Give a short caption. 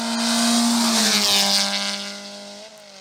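Hill-climb rally car's engine running at high revs as it climbs toward and past.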